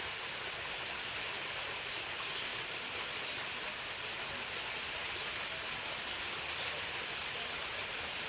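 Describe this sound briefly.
Water flowing steadily, an even rushing sound with a constant high-pitched hiss on top that does not change.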